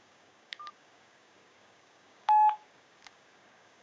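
Keypad tones from a CSL Euphoria One DS720 candy-bar phone as its menu keys are pressed. A click with a short beep comes under a second in, then a louder, longer beep about two and a half seconds in.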